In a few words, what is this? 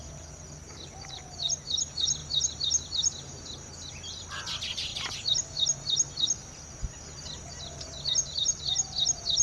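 weaver bird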